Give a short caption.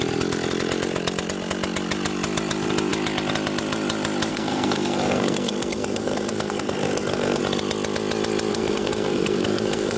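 Echo CS-500VL two-stroke chainsaw running hard and cutting firewood.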